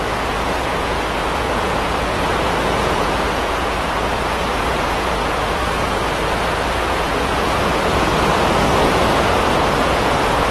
杉福生態園區, Hsiao Liouciou Island - the waves
Waterfront Park, sound of the waves
Zoom H2n MS +XY
Pingtung County, Liuqiu Township, 肚仔坪路2號, November 2014